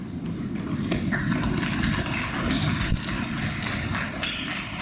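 Footsteps and shuffling of several people walking down wooden stage steps and across a hall floor, with one loud thud about three seconds in.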